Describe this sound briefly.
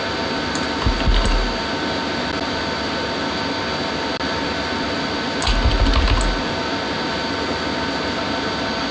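Computer keyboard keys tapped in short bursts of rapid clicks.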